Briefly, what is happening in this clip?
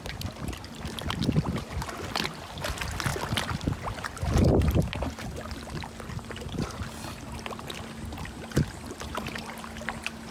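Shallow seawater lapping, with small splashes and wind rumbling on the microphone.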